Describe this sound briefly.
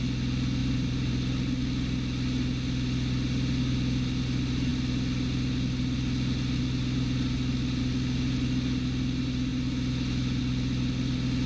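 Cessna 210's six-cylinder piston engine and propeller droning steadily in flight, heard from inside the cabin: a constant low hum that holds one pitch throughout.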